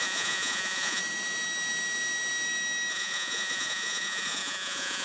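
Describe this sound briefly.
Schubeler DS-30 70 mm three-bladed carbon-fibre electric ducted fan, driven by a Mega 1615 motor, running up to full throttle on a 3S pack with a loud, high whine.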